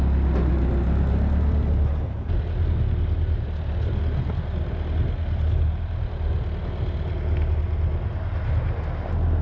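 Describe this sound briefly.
Small boat's outboard motor running at a steady pitch, with small changes in speed.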